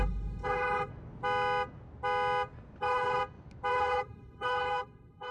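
A brass-and-drum band cuts off, then a car alarm sounds the car's horn: seven steady, identical honks in an even rhythm, a little more than one a second.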